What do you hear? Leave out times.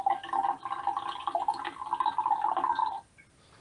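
Liquid poured in a steady stream into a glass bottle, the tone of the filling rising steadily as the bottle fills.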